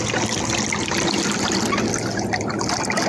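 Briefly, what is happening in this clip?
Wind buffeting the microphone over water washing along the hull of a small sailboat under sail.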